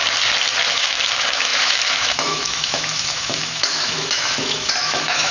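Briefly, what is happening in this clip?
Sliced shallots and curry leaves sizzling in hot sesame oil with cumin in a stainless steel kadai. A steel spoon stirs them and clicks against the pan several times.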